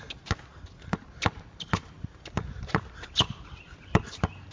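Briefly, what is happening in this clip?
Basketball dribbled on an outdoor concrete court.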